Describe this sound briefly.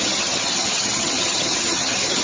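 Fiber laser tube-cutting machine cutting 10 mm stainless steel tube: a loud, steady hiss from the assist-gas jet at the cutting head.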